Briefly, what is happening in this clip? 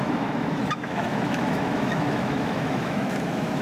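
Caterpillar 320C tracked excavator's diesel engine running steadily as it digs with its hydraulic arm and bucket.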